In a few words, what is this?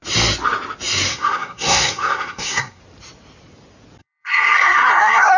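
cat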